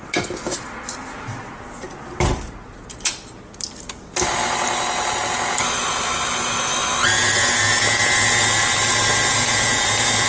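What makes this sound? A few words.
stand mixer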